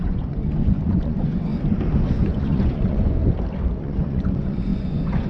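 Wind buffeting the microphone over water splashing against a kayak's hull: a steady low noise with no engine note.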